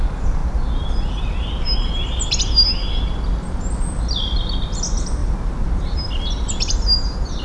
09:46 Berlin, Königsheide, Teich
(remote microphone: AOM 5024HDR/ IQAudio/ RasPi Zero/ 4G modem)